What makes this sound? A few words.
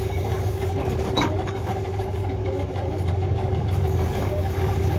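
machine hum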